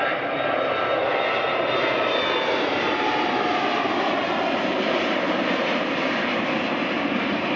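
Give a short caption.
Embraer ERJ-175LR's twin GE CF34-8E turbofan engines at takeoff power as the jet climbs out, a steady loud rushing noise. Faint whining tones within it slowly fall in pitch as the aircraft moves away.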